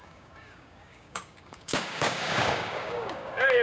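Two sharp reports about a third of a second apart, about two seconds in: a fast-draw single-action revolver shot at balloons, with a noisy spell ringing on after them.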